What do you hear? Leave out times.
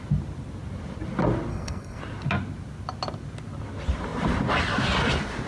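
Metal hand tools clinking and knocking as an oil filter cap wrench and a ratchet with extension are handled and fitted to the oil filter housing.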